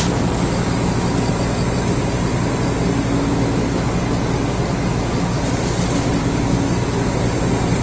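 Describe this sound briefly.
Air-conditioner outdoor unit running.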